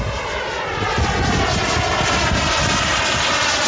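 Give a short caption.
Radio-controlled J-10 model jet in flight overhead.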